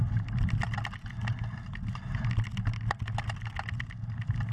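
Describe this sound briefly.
Mountain bike descending a fast dirt trail at speed: a continuous low rumble of wind buffeting the camera microphone and tyres on dirt, broken by frequent short rattles and knocks as the bike runs over stones and roots.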